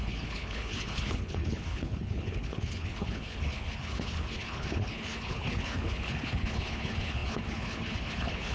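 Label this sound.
fireworks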